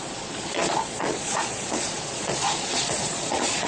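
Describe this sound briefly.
Wooden spatula scraping and knocking against a non-stick pan as goat mutton pieces are stirred in spice paste, with irregular clacks over a steady faint sizzle of the meat dry-frying without water.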